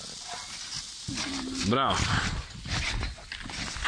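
Children bouncing on a garden trampoline: the mat gives soft, low thumps and rustling, starting a little over a second in.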